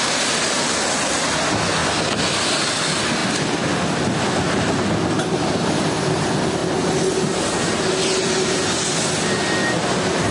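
City tram noise: the loud, steady rumble of a low-floor tram at the stop and on board, with a faint steady whine joining about halfway through.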